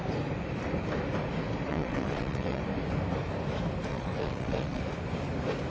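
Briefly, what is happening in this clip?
Passenger coaches of a steam-hauled train rolling past close by: a steady rumble of wheels on rails with repeated clicks.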